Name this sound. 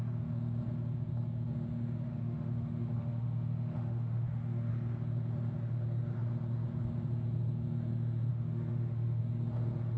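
boat engine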